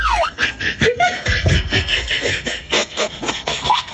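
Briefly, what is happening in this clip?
Several people imitating a police siren with their voices through cupped hands.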